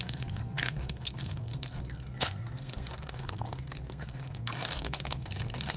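Foil wrapper of a Pokémon TCG booster pack being torn open and crinkled by hand, a run of sharp crackles and rips. The sharpest crack comes about two and a half seconds in, and a longer crinkle near the end.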